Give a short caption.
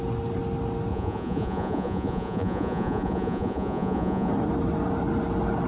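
DC fast charger running as a charging session starts.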